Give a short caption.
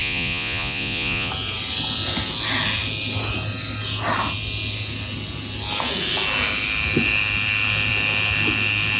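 Permanent makeup pen machine running with a steady, high-pitched buzz while it tattoos eyeliner along the upper lash line.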